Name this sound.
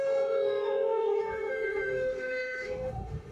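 freight train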